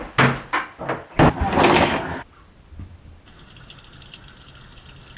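A wooden interior door being handled: a few knocks and clicks, then a loud bang about one and a half seconds in, followed by a short rush of noise that cuts off abruptly. After that, only a faint high hiss.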